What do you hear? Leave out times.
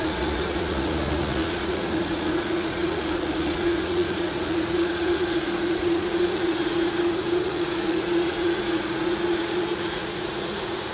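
LGB garden-scale model train running on outdoor track.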